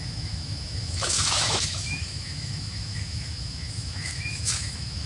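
Crickets chirring in one steady high tone, faint. A brief rustle comes about a second in, and a short click near the end.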